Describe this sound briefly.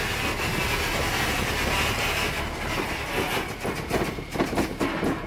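GE 110-ton diesel switcher running steadily as it moves a 1927 Baltimore & Ohio baggage car, whose six-wheel trucks roll along the rails.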